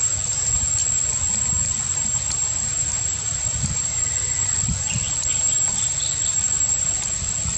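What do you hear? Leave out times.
Outdoor tree-canopy ambience: a steady high-pitched insect whine, faint short chirps here and there, and a continuous low rumble.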